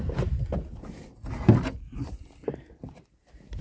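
Footsteps and the rustle of aguapé (water hyacinth) stems and leaves being pushed through, with irregular scuffs and knocks and one louder thump a little before halfway.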